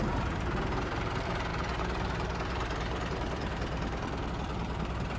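An engine running steadily: a low, even drone under a hiss, with no change in speed.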